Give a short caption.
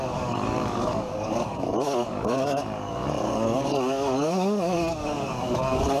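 Dirt bike engine running hard and revving up and down over and over as the rider works the throttle and shifts through the trail, heard from on board the bike.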